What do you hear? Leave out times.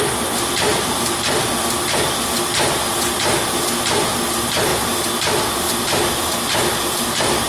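Triplex-row paper cup die cutting machine running.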